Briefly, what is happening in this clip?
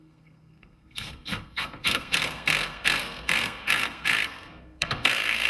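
Cordless drill/driver with a socket bit running.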